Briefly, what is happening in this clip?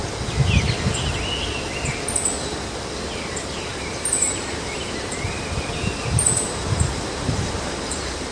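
Male bull-headed shrike singing its quiet autumn subsong (guzeri): soft, rambling warbled phrases of varied notes, coming and going in short runs.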